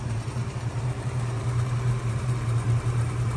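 Valiant Charger's big six-cylinder engine idling steadily while running to flush out its cooling system.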